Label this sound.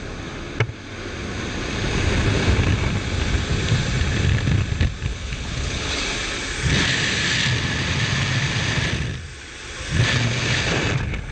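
wind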